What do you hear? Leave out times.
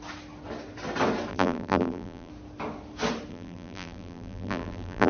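Pliers and wire rattling and scraping against a car's front fender as they are worked by hand, in several short irregular spells.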